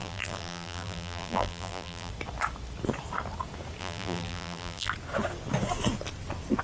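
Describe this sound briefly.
Close-miked chewing of a mouthful of rice and curry eaten by hand, with irregular wet mouth clicks and lip smacks, a couple of them sharper than the rest.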